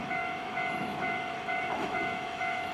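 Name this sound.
train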